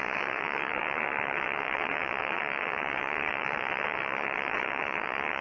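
Steady static hiss of band noise from a Kenwood HF transceiver receiving on the 20-metre band with no station transmitting, the empty channel between overs. The hiss is cut off sharply above the speech range by the receiver's single-sideband filter.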